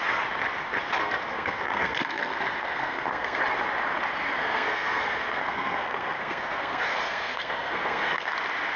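Ice hockey skates scraping and carving on rink ice, a steady hiss, with a cluster of sharp clacks of sticks and pucks between about a half and two seconds in and a few fainter ones later.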